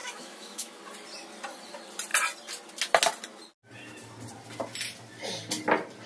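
Scattered metallic clinks and knocks as an aluminium sliding-door bottom track and a wooden block are handled and set in place, with a few sharper taps. The sound drops out briefly after about four seconds, and a steady low hum runs on after that.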